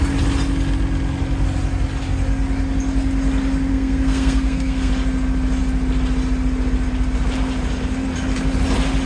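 Arriva London bus ENX17's engine running steadily on the move: a dense low rumble with a held hum that sinks slightly in pitch.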